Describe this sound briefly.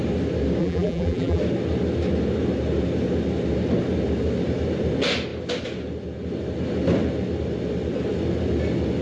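Steady, loud low rumble of large stockpots on high-output gas burners, the nearest pot of rice at a foaming rolling boil, with a few short clicks and knocks scattered through it.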